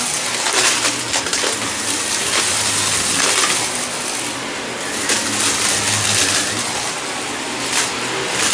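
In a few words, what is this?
vacuum cleaner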